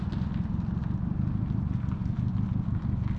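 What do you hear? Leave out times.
An engine idling steadily, with people's voices in the background.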